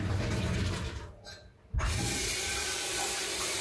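Boiled pasta being poured out to drain in the kitchen sink, then about two seconds in the cold-water tap comes on and runs steadily to rinse it.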